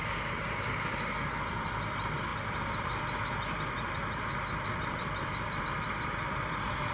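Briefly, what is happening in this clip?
Combine harvester's engine running steadily.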